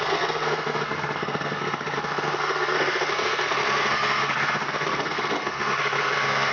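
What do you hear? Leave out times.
1996 Polaris Ultra 680 snowmobile's two-stroke triple engine idling steadily after being started.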